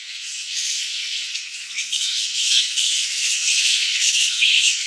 A tree full of bats